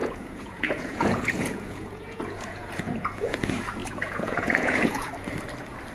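Paddle strokes splashing and water sloshing around an inflatable kayak, a series of uneven splashes and knocks.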